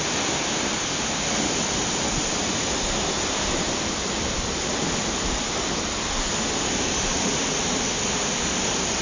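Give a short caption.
Steady rushing of a waterfall and the rocky stream below it: a continuous, even wash of water noise.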